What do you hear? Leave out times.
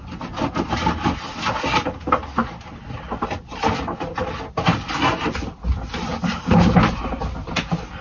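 Cardboard Funko Pop boxes being handled and set back on wall shelves: scattered light knocks, taps and rustles, with soft thumps from moving about the room.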